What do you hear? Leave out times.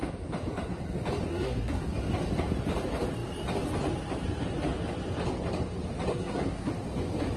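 JR East E257 series 2000-subseries electric train rolling slowly past, its wheels clicking over the rail joints in a steady clickety-clack.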